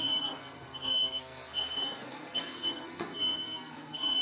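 Forklift's reversing alarm beeping, a steady high tone about every 0.8 seconds, six beeps, over the forklift's engine running steadily. One sharp knock about three seconds in.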